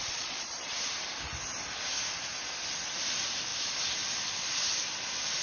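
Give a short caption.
Water sprayed as a fine mist from a watering nozzle onto young pomelo plants: a steady hiss that does not let up.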